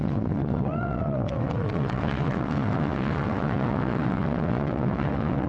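Expedition Everest roller coaster heard from a seat on the moving train: a steady rush of wind and the rumble of the train on its track. A rider gives a long falling scream about a second in, and more screams start near the end.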